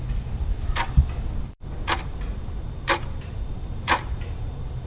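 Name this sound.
clock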